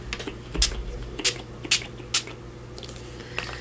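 Small pump spray bottle of pink mixed-media ink spritzed onto paper in about six quick, short bursts over the first two and a half seconds.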